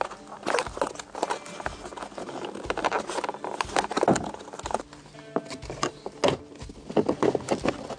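Plastic footwell trim panel in a car's cabin being worked loose by hand: a run of irregular plastic clicks and knocks, loudest about six and a half seconds in.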